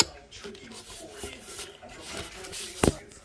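Two sharp knocks from a handheld phone being handled while filming, one just after the start and a louder one near the end, over faint background voices.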